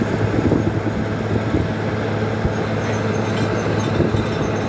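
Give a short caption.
Truck-mounted borehole drilling rig running: a steady diesel engine drone with a deep hum under a noisy rush.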